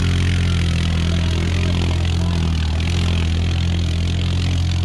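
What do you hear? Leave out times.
A vehicle engine running loud and steady at low speed, without revving.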